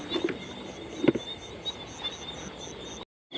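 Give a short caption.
Night chorus of frogs and insects from a wet rice field.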